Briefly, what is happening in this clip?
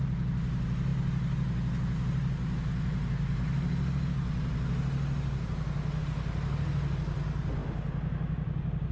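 Motorcycle engine running with a steady low note, heard from the rider's seat with wind and road noise, as the bike pulls away and cruises.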